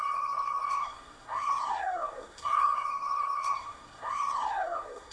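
A woman calling out "whoo-hoo!" twice in a high voice: each time a long, level "whoo" followed by a "hoo" that slides down in pitch.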